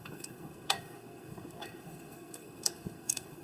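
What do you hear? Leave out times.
Metal spoon stirring a liquid glue-and-water slime mixture in a clear bowl, scraping steadily, with a few sharper clinks against the bowl that ring briefly.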